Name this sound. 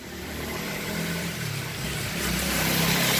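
motor vehicle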